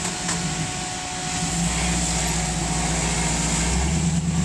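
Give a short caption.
Rock-crawling Jeep CJ's engine running under load, revving up and easing off several times as the Jeep climbs over boulders.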